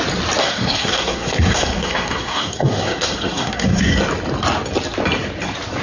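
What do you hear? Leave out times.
Crispy breadcrumb-coated fried chicken being bitten into and chewed by several people: scattered short, crisp crunches over quieter chewing.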